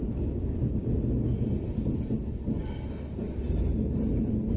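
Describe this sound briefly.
Interior of an ER2R electric multiple unit carriage running at speed: a continuous low rumble of wheels and running gear, with occasional knocks as the wheels pass over the track.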